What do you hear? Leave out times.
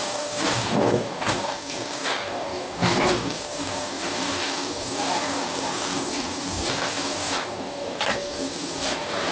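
Hoover vacuum cleaner running with a steady hiss and hum as its floor head is pushed over a laminate floor sucking up latex gloves.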